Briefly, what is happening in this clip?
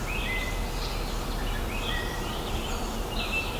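A dense chorus of many small birds chirping and singing over a steady background hiss and low rumble.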